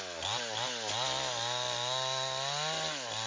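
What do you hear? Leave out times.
Two-stroke chainsaw cutting through a fallen tree branch. Its engine pitch rises and sags again and again as the chain bites into the wood and frees up.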